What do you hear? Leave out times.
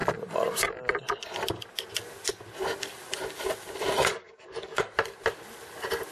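Hex key and small metal hardware clicking, rattling and scraping against the plastic effector of a 3D printer as frame screws are tightened and the carbon fiber arm's ball joint is handled.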